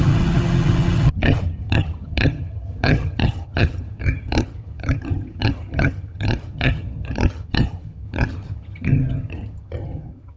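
Piglets squealing in a quick series of short, sharp calls, about two to three a second, that stop near the end. Before them is a brief steady noisy hum.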